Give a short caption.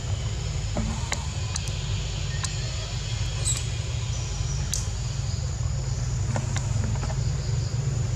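Forest ambience: a steady high insect drone over a low steady rumble.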